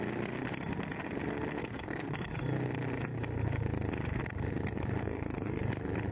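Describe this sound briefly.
Motorcycle engine running under way, heard from on board with steady wind noise, its note rising and falling with the throttle through the bends.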